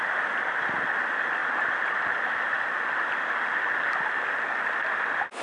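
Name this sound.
river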